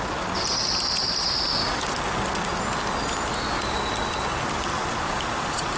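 Fox squirrel nibbling and chewing seeds at a feeder: scattered small sharp clicks over a soft outdoor hiss. A high buzzy trill sounds briefly about a second in and is the loudest thing heard.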